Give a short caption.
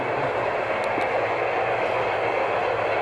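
Model train running on its garden-railway track, a steady rolling rush with no let-up.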